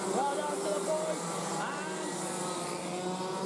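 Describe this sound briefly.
Several 125cc two-stroke TAG kart engines running on track.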